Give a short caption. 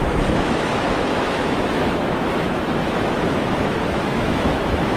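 Whitewater rapids rushing steadily around an open canoe, heard close at water level.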